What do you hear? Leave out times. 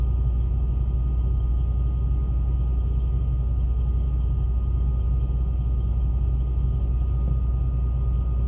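Steady low rumble of an idling truck engine, unchanging throughout, with a faint steady high whine over it.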